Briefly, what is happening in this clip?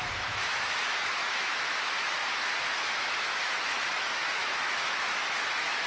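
A large audience applauding steadily, a dense, even wash of clapping with no letup.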